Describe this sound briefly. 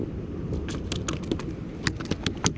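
Wind rumbling on the microphone throughout. Over it come sharp clicks and taps from fishing pliers and a freshly caught croaker being handled on wooden pier boards.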